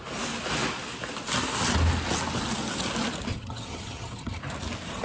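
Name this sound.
water bottle case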